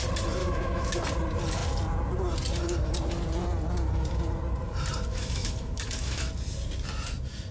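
Flies buzzing in a thin wavering hum over a low, steady drone, with scattered faint clicks; the sound slowly fades.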